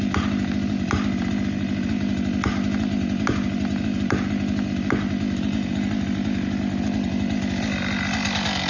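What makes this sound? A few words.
chainsaw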